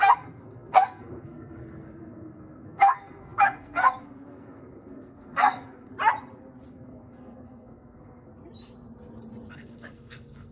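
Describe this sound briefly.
A dog barking excitedly in short, sharp barks, singly and in quick runs of two or three, about eleven in all.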